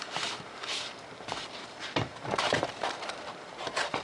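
Razor knife slicing through a sheet of 3 mm Depron foam with paper plans taped on top: a run of short scraping, crackling strokes, the sharpest and loudest about halfway through.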